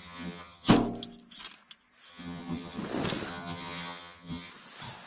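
A Duraflame fire log being lit in a small sheet-metal tent stove: one short, loud sound about half a second in, then a steady crackling hiss from about one and a half seconds in as the flame catches.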